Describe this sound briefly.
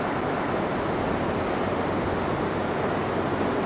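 Steady rushing wash of sea surf and wind on the microphone, with no distinct train engine sound standing out.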